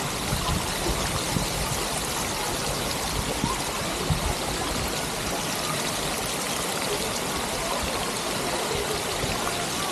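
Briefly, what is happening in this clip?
Steady rush of flowing, splashing fountain water.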